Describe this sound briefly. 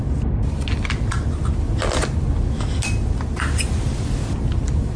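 Close-up handling sounds of a camera-lens unboxing: a cardboard box lid rubbing and sliding open, packaging and foam scraping, and scattered sharp clicks and taps as the metal 7Artisans 12mm T2.9 cine lens and camera body are handled.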